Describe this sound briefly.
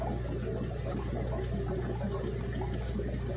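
Dwarf rabbit chewing a piece of dried apple, a fine continuous crunching over a steady low hum.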